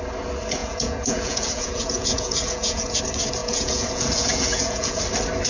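Scattered small metallic clicks and scrapes of a screwdriver working a hose clip on a diesel heater's fuel pump line, over a faint steady hum.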